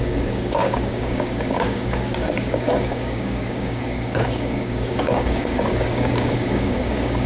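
Hard plastic toy cart parts being handled and fitted together, with the wheels pressed on: a few sharp clicks and knocks, the loudest about half a second in and again around four and five seconds in. A steady low hum runs underneath.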